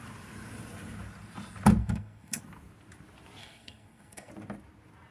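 Steady rain hiss through an open window, then a sliding window shut with a loud thump about one and a half seconds in, after which the rain is much fainter and only a few small clicks follow.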